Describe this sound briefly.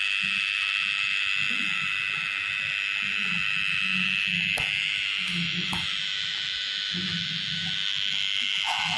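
Steady high-pitched electrical whine from a running Chinese Hanbao inverter under power, its transformer and oscillator-driven board singing with a few close tones.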